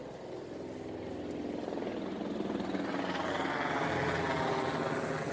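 Helicopter passing overhead: engine and rotor noise swells to its loudest about three and a half to four and a half seconds in, then begins to fade.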